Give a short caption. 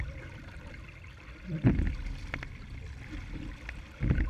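Laser dinghy's hull slapping through choppy waves.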